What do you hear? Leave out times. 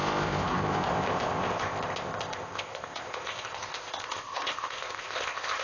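Fireworks: a rocket rises.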